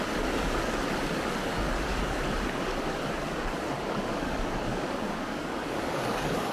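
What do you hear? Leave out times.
Mountain stream rushing over rocks, a steady rush of water.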